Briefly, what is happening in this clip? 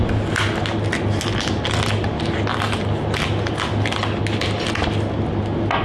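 Shell of a cooked lobster cracking and crunching as it is cut with a knife and broken apart by hand.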